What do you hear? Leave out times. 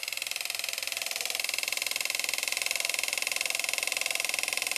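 Engraving handpiece driving a graver point into the inside of a metal ring: a rapid, even buzz of fast hammer strokes.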